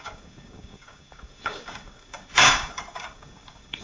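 Flat-blade screwdriver prying at the edge of a Starlink Gen 3 router's plastic case: small clicks and scrapes, then one loud sharp snap about two and a half seconds in as the case gives, followed by a few light clicks.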